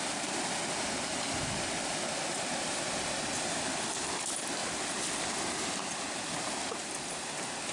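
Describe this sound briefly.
River rapids rushing over rocks: a steady, loud wash of water noise, with a few light clicks now and then.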